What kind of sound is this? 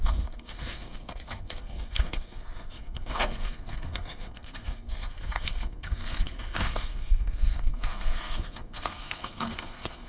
reel to reel tape machine tape and spool handling threading4 latch mechanism
reel, spool, handling